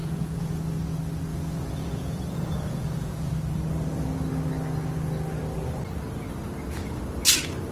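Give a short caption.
Steady low hum.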